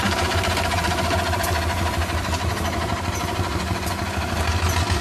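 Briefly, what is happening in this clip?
Miniature live-steam traction engine running under way, its exhaust beating in a fast, steady chuff with steam hissing.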